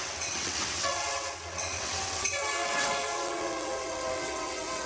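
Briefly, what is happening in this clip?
Norfolk Southern intermodal freight train passing close by. The locomotive's horn sounds four blasts, long, long, short, long (the grade-crossing warning pattern), over the diesel's low rumble.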